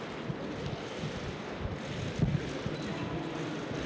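A steady, loud rushing noise like blowing air, with a few dull low thumps about two and a half seconds in.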